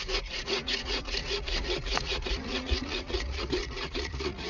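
Agawa Canyon Boreal21 folding bow saw cutting through a small snow-covered tree trunk for firewood, in rapid, even back-and-forth strokes.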